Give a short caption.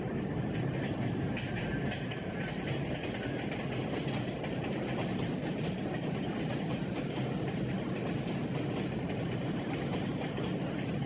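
R62A New York City subway train running on its tracks, growing steadily louder.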